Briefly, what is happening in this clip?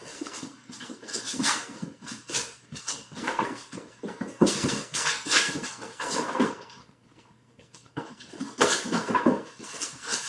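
Kittens galloping and scrambling across a hard floor.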